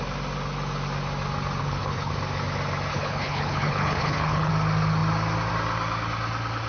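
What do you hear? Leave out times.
Diesel engine of a Renault coach working under load as the bus pulls away across a waterlogged, muddy field.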